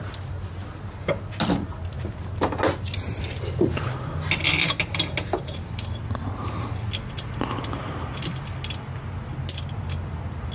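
Scattered light metallic clinks and taps of tools and engine parts being handled during a Hemi V8 camshaft swap, over a low steady hum.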